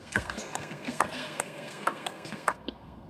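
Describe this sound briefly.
Table tennis ball clicking off the players' bats and the table during a rally: a dozen or so sharp ticks at uneven spacing, with a faint steady background hiss.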